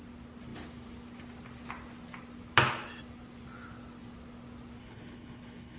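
A few light clicks of things being handled, then a single sharp knock about two and a half seconds in, typical of a bathroom cabinet door shutting, over a low steady hum.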